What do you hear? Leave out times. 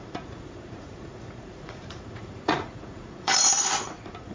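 Light clinks and knocks of a knife and mitted hands against a glass baking dish upturned on an aluminium sheet pan.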